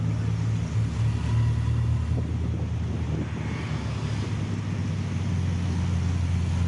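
Jeep engine running on the move: a steady low drone under a haze of wind and road noise.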